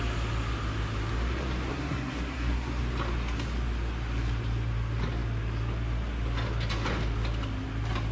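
Diesel engine of a Hyundai 55W wheeled mini excavator running steadily under load as the bucket digs at a tree stump in broken pavement rubble, with a few short knocks and scrapes from the bucket in the second half.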